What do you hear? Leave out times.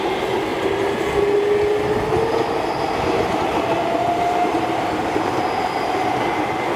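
A metro train passing.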